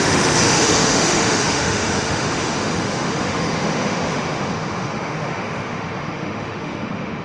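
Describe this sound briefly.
Boeing 757-28S(PCF) freighter's twin jet engines on landing approach, flying over.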